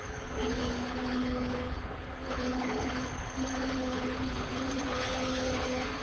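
Amtrak stainless-steel passenger cars rolling past a station platform, with a low steady whine from the train that comes and goes about every second.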